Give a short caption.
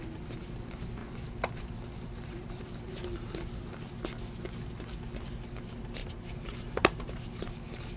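Typing on a computer keyboard.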